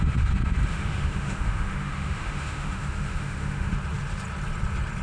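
Rice combine harvester running steadily as it cuts through the crop: a continuous low engine rumble with a faint steady whine above it.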